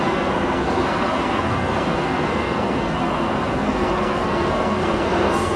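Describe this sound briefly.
Foundry machinery running: the steady, loud rumble of a flaskless molding machine and its mold conveying line.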